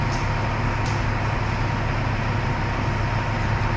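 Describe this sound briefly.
A large motor running steadily: a low drone with a faint constant high whine over it.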